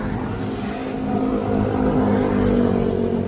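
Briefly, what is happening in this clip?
Motor vehicle engine running at low road speed.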